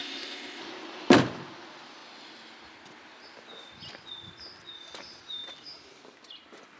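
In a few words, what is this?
car door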